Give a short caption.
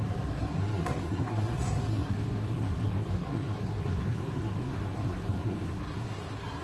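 Heavy truck engine idling steadily.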